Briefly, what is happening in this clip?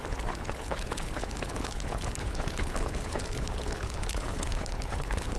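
Riding an electric unicycle in the rain.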